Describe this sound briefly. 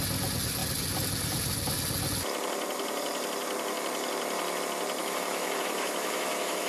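Small metal lathe running.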